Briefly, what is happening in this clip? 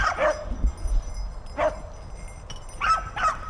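Beagles baying as they run a rabbit.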